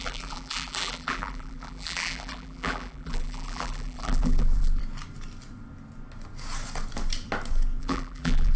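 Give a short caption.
Plastic wrapping tearing and crinkling, with irregular rubs, clicks and knocks as a metal trading-card tin is unwrapped and handled on a glass counter.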